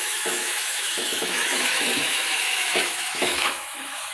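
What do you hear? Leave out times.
Hot coconut oil sizzling in the bottom of a pressure cooker as a whole marinated chicken is set into it, with a few soft knocks against the pot.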